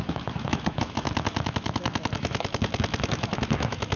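Paintball markers firing in rapid volleys: many sharp pops a second, several guns overlapping, scattered at first and then a dense stream from just under a second in.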